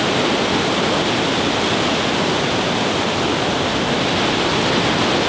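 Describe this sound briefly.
Steady rushing of white-water river rapids.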